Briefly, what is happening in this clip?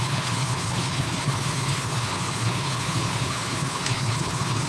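Steady whirring hum of a kitchen extractor fan running over the stove.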